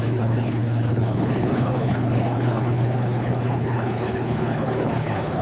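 Vehicle engine running at a steady low speed, a constant drone that changes near the end.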